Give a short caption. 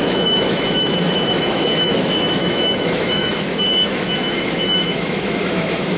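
Deutsche Bahn ICE electric train at the platform.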